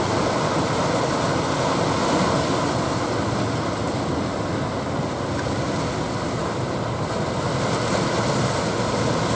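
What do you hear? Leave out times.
A motor fishing boat's engine running steadily under a constant wash of sea and wind noise.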